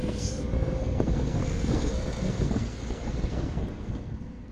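Hitachi electric locomotive running along the tracks with a rumble and light clatter, a steady tone held over most of it, fading away over the last couple of seconds as it pulls off.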